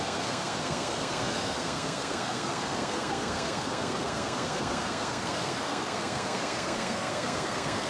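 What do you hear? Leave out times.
Whitewater river rapids rushing steadily.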